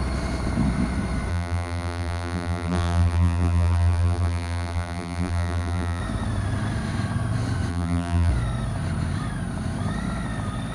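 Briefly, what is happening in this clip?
Motorcycle engine running as the bike is ridden, heard from the rider's helmet over wind noise.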